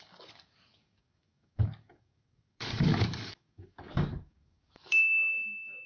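Refrigerator being opened and shut by hand: a knock, a loud rustling scrape while something is pushed inside, another knock, then a sharp clink that rings on and fades over about a second and a half as the door closes.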